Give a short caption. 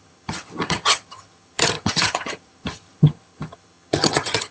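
Soft cotton baby onesie being handled and smoothed flat on a cutting mat: a run of short rustles and brushes of fabric and hands.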